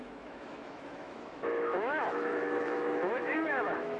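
NASCAR stock car engine noise from the race broadcast. About one and a half seconds in it turns suddenly louder, a steady engine note that revs up and back down twice.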